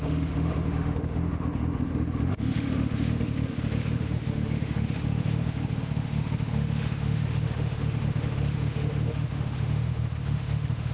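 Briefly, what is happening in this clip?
Turbocharged Mazda Miata NB four-cylinder engine idling steadily, warming up shortly after a cold start.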